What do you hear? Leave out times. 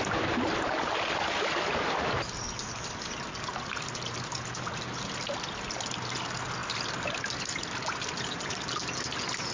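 Water dripping and trickling off a rock bluff into a river: many small drips splashing onto the surface over a steady trickle.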